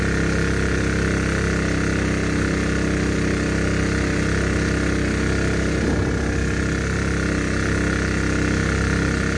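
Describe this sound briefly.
Modified Honda GX200 single-cylinder engine with a Tillotson TCT carburettor, driving a longtail mud motor, running steadily at full throttle.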